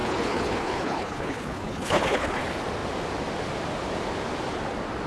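Steady rush of river water flowing around a wader, with one sharp splash a little over one and a half seconds in as a thrown cast net lands on the water.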